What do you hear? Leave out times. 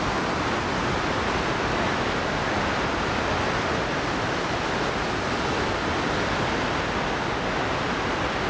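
The Bhagirathi river rushing through a rock gorge and pouring over a waterfall into a churning pool: a loud, steady roar of water.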